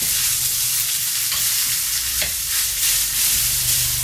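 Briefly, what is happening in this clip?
Cooked rice sizzling in a hot frying pan with garlic while it is scooped in from a metal pot and stirred with a metal spatula.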